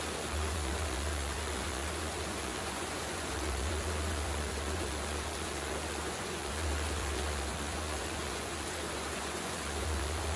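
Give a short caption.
Mountain river flowing steadily.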